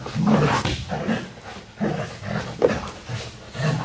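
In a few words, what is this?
dog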